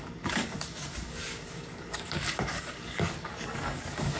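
Cardboard shipping box being handled: flaps bent back and the inner box pulled out, giving a series of irregular cardboard knocks, scrapes and rustles.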